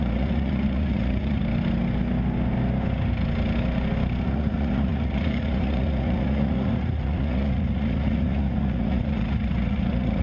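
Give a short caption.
ATV engine running steadily as it is ridden along a dirt trail.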